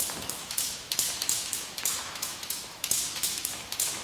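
Two jump ropes turned in a Chinese wheel slapping the floor in a steady rhythm, about two sharp slaps a second, some falling in close pairs.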